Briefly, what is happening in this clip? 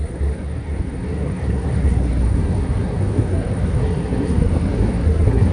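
City street traffic.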